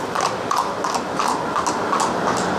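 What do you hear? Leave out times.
Hooves of a ridden horse walking on an asphalt street.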